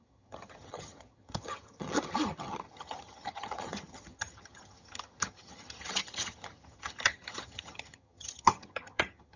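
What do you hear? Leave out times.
Small goods handled and unpacked by hand on a table: irregular rustling and crinkling of packaging and tags, with light clicks and clinks from zipper pulls and a metal clip.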